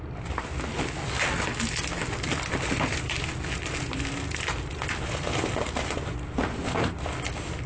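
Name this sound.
bubble wrap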